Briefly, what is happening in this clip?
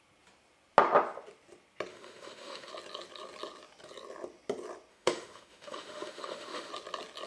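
A kitchen utensil stirring and scraping around a pot or bowl in steady strokes, broken by sharp knocks against the vessel.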